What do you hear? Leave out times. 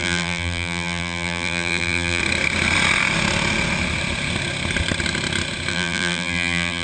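Stock four-stroke racing kart engine running hard at speed, heard close up from onboard. Its steady note rises and falls a little through the laps.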